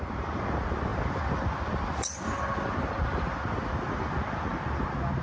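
A single sharp crack of a driver striking a golf ball off the tee, about two seconds in, over steady wind noise. Near the end a low steady hum comes in.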